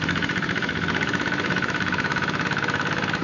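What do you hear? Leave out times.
Single-cylinder diesel engine of a two-wheel walking tractor running steadily under load in mud.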